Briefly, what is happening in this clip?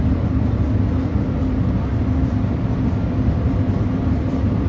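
Steady low rumble and rushing noise inside the cabin of the Shanghai maglev train cruising at about 415 km/h.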